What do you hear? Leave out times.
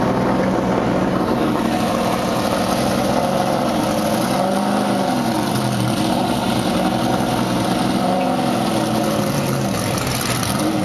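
NASCAR Sprint Cup stock cars' pushrod V8 engines rumbling at low speed with repeated throttle blips, several engines at once, their pitch rising and falling as they roll past.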